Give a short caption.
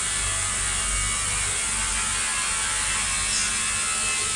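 Lowland tropical rainforest ambience: a steady, high-pitched chorus of insects trilling.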